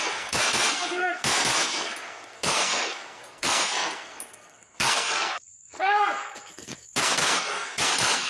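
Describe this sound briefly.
9mm semi-automatic pistol fired again and again, around eighteen shots, each a sharp crack with a ringing echo that dies away.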